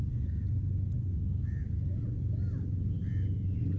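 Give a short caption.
Loud, steady low rumble, with faint short chirps of small birds over it.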